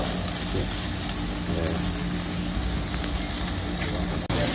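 Beef burger patties and chicken wings sizzling on a gas grill, a steady crackling hiss with a low hum underneath. The sound breaks off briefly about four and a half seconds in.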